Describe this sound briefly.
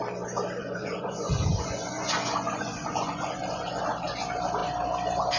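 Aquarium water bubbling and trickling over a steady hum.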